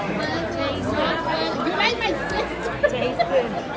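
Many voices talking at once, a steady hubbub of dining-room chatter, with no one voice standing out.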